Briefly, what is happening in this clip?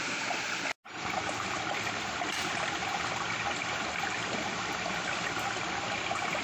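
Shallow stream flowing steadily over rocks, an even rushing of water.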